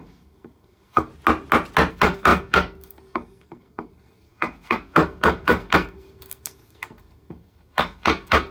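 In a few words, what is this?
carving gouge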